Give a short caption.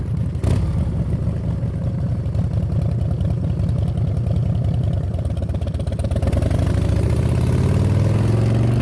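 Chopper motorcycle engine idling steadily.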